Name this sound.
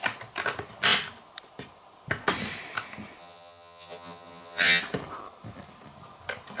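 construction toy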